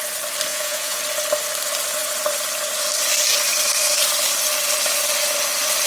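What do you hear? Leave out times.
Chicken thigh fillets sizzling in hot olive oil in a cast-iron skillet.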